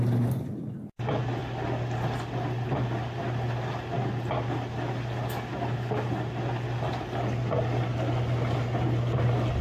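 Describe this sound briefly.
ecozy countertop mini dishwasher running a wash cycle: its pump motor hums steadily while water sprays inside.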